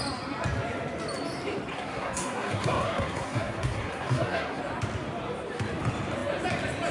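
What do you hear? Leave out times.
Several basketballs bouncing irregularly on a hardwood gym floor during warm-up dribbling and shooting, echoing in a large gymnasium, with short high squeaks and chatter of people in the gym.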